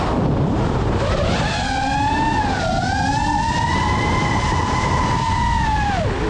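FPV quadcopter's brushless motors whining with the throttle: the pitch falls sharply just after the start, climbs back and holds steady, then drops again near the end. A steady low rumble of wind noise runs underneath.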